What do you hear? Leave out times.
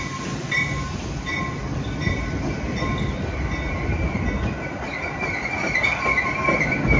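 Metra commuter train arriving.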